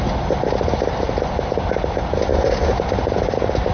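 Rain ticking on a car's windshield as many small irregular taps, over the low rumble of tyres on a wet road.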